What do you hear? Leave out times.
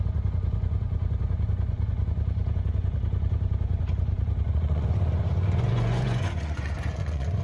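Side-by-side UTV engine idling.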